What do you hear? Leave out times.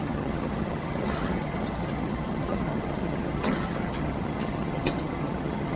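Mercedes-Benz O405N city bus's diesel engine running steadily inside the cabin as the bus rolls to a stop and idles in traffic.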